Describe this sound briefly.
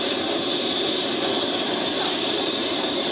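Hand hammer striking a red-hot steel blade, forged from a horseshoe rasp, on an anvil.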